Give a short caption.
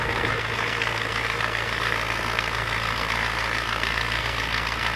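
Ford 7.3 IDI V8 diesel idling steadily with an even, rapid rhythm, running cold just after being started with ether in sub-freezing weather.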